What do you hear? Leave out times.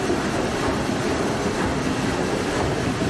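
Liberty ship's triple-expansion steam engine running at full speed, a loud, steady mechanical clatter of its moving parts heard up close in the engine room.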